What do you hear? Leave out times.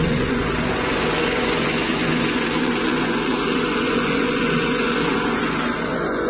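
Small 6.5 hp petrol engine running steadily, driving a rice-husk grinding machine, with a broad rushing noise from the grinding over its hum.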